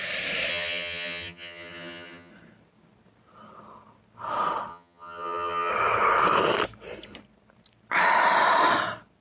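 A person breathing out in several breathy puffs. The first is long, the later ones are shorter, and one swells and stops abruptly.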